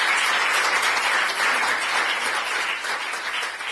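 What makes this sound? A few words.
applause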